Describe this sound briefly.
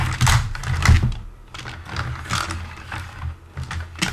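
Irregular plastic clicks and knocks of a BB-8 toy droid being handled while its head is moved over the round body to find where it attaches, over a dull handling rumble.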